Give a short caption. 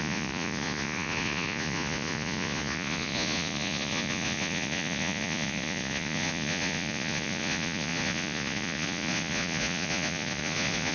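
CO2 laser cutting and engraving machine running while it engraves: a steady hum and rush of machine noise, with short high-pitched whines now and then.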